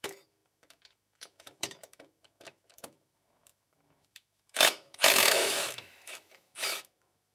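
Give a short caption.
Cordless power tool running in short bursts on the bolts of a snowmobile's front suspension.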